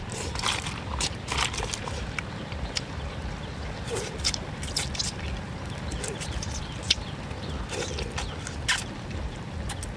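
Close-up eating sounds: wet slurps and lip smacks as cooked river snails are sucked out of their shells, with scattered sharp clicks at irregular intervals.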